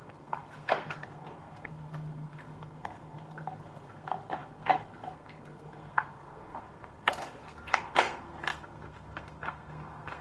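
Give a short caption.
Hands handling a plastic toy car on a hardboard board: irregular light clicks and taps of plastic, with a few sharper knocks.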